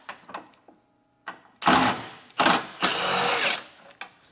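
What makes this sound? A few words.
power tool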